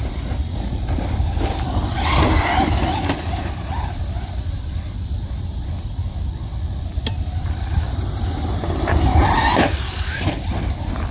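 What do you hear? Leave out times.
Traxxas Slash 4X4 Ultimate RC truck driving on grass.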